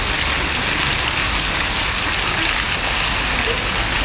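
Steady rushing noise with a low rumble underneath, even throughout.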